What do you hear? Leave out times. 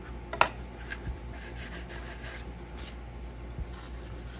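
Gloved hands handling a filler-coated RC snowmobile body piece: short scratchy rubbing against its sanded filler surface.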